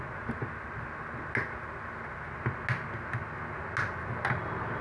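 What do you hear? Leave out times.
Plastic snap-fit clips of a Jio Phone F271i's casing clicking loose as the housing is pried apart by hand.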